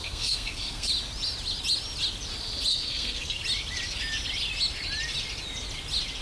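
Garden background sound picked up by a Boya BY-M1 lavalier microphone: small birds chirping and twittering, several quick high chirps each second, over a steady low rumble.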